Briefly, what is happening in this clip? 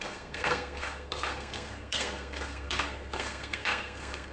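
Wooden spatula stirring fox nuts (makhana) being roasted in ghee in an iron kadhai.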